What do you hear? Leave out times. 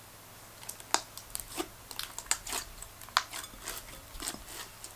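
Handmade glitter slime with foam beads and confetti being squished and pressed by hand in a glass bowl, giving a run of sharp pops and crackles from air pockets bursting and beads crunching.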